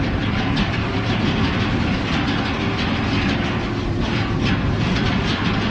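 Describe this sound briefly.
Casagrande rotary piling rig running: a steady diesel engine hum under a continuous metallic clatter and rattle.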